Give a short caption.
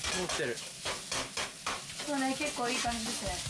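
Fried rice sizzling in a wok-style frying pan over a gas flame, with a spatula scraping and knocking against the pan again and again as the rice is stir-fried.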